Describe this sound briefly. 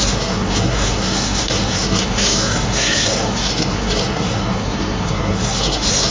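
A sheet of paper rustling and crinkling in the hands as it is folded and creased, with two sharper clicks among the rustles.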